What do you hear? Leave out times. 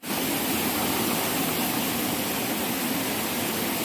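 Waterfall rushing in a steady roar of water noise.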